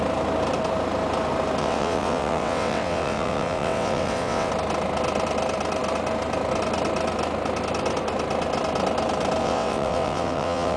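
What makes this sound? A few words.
bus engine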